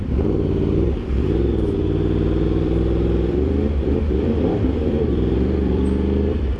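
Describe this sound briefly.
Yamaha R1M's crossplane inline-four running through an Austin Racing aftermarket exhaust: a deep idle.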